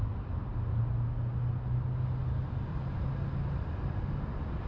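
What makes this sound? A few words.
traffic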